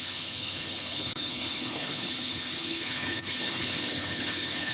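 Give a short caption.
4-axis CNC router's high-speed spindle running with a steady high whine while its bit cuts into a curved wooden panel.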